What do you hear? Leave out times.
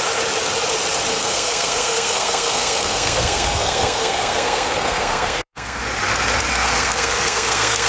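Custom LEGO trains running at speed around a plastic LEGO track: a steady whirring and rattling of the train motors and wheels. The sound breaks off at three hard cuts and is louder in the later shots, where a train passes close by.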